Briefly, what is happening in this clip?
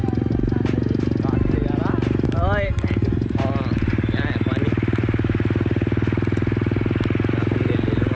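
A 125cc dirt bike's small single-cylinder engine running steadily as it is ridden through rainwater and mud.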